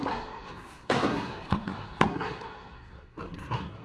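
Tennis ball struck by rackets and bouncing during a rally: a series of sharp pops with echo from the hall. The loudest come just after the start, about a second in and a little past two seconds, with a cluster near the end.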